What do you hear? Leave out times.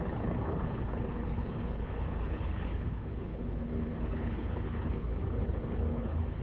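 Steady low rumble of a car driving: road and engine noise heard from inside the cabin.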